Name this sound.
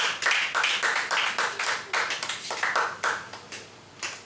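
clapping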